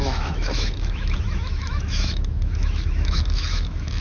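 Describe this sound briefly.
Shimano Ocea Jigger conventional jigging reel being cranked in short turns during slow jigging, its handle and gears whirring and creaking in repeated bursts over a steady low rumble.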